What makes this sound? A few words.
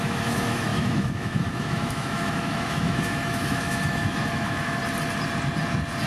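construction machine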